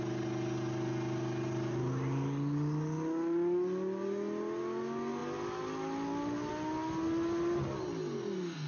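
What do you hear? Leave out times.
Twin-turbo Lamborghini Gallardo V10 making a chassis dyno pull.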